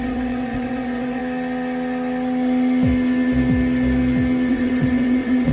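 CNC milling machine's spindle and end mill cutting a spoked flywheel, a steady pitched whine with overtones. From about halfway through, a low thump that drops in pitch repeats about every two-thirds of a second.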